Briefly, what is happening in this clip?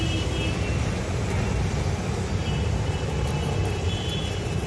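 Steady low rumble of roadside traffic, with faint high tones coming and going.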